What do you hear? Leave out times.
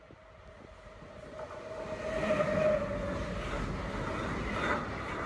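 Freight train of intermodal container wagons passing through a level crossing.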